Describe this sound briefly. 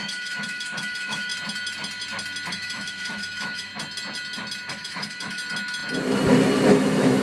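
Steam locomotive (Ventura County Railway No. 2) running, with rhythmic beats and a steam hiss.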